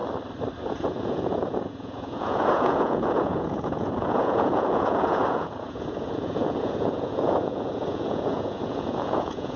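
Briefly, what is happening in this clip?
Dirt-style motorcycle engine running while under way, its loudness rising and falling.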